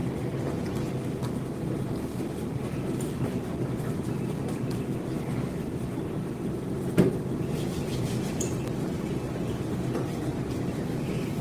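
Steady low hum of room noise, with one sharp click about seven seconds in.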